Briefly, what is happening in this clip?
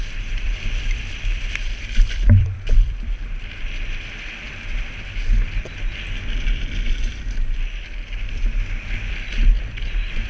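Mountain bike tyres rolling fast over a wet, muddy dirt trail, with wind rumble on a helmet-mounted camera and the bike rattling.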